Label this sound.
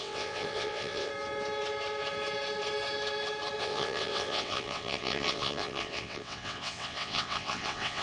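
train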